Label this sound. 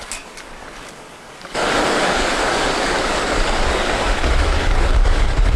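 stream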